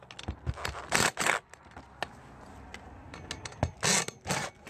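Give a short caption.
Handling noise on an asphalt-shingle roof: a few short scraping and rustling sounds and light knocks as a cordless drill and the metal dish mast are moved about.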